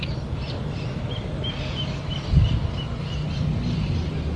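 A bird calling in a row of short, evenly spaced high chirps, about three a second, over a steady low rumble. There is one dull thump about two and a half seconds in.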